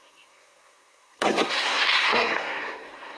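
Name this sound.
rifle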